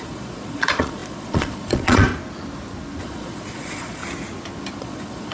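A few light clicks and taps as hot glue is put from a glue gun onto a small wooden craft piece and it is handled, the loudest about two seconds in.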